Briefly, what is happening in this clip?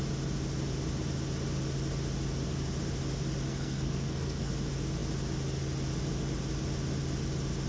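Helicopter in flight: the steady, unchanging drone of its rotors and engine, with a strong low hum.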